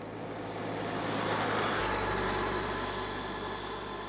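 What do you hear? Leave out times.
Suzuki Burgman 650 maxi-scooter passing by at road speed.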